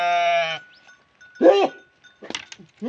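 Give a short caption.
Sheep bleating: about six separate calls.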